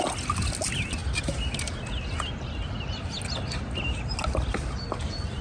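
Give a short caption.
Corrugated plastic drainage tile being handled and pushed into a plastic coupler in a muddy, wet trench: scattered scrapes, clicks and soft thuds, over a low steady rumble.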